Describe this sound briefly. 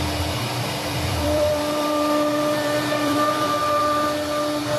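CNC router spindle whining steadily at a high, constant pitch as its bit carves a relief pattern into a wooden door panel. A few short, deeper rumbles come and go as the cut goes on.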